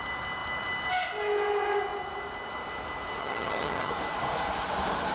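SNCB AM08 Desiro electric multiple unit sounding a short horn blast about half a second in, then running past on the rails with a rising rumble and a thin high whine. A steady high tone heard at the start stops as the horn sounds.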